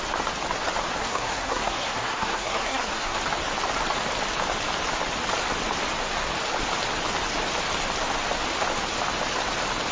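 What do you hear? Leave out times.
Steady rain pattering on window glass: an even wash of drops with many small scattered ticks, holding level throughout.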